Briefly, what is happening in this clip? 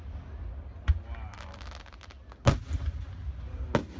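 Aerial fireworks shells bursting.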